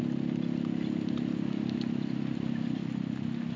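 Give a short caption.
A motor vehicle's engine on the nearby road, a steady low hum that fades gradually as it moves off.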